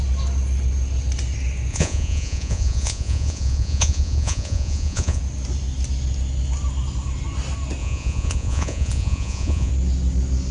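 A cat chewing and tearing at a piece of raw chicken, with scattered sharp clicks, over a steady low rumble.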